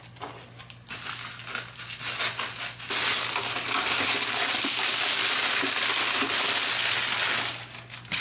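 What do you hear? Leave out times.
A cardboard box being cut open with scissors and unpacked: cardboard and packaging rustling and crinkling, with scattered knocks.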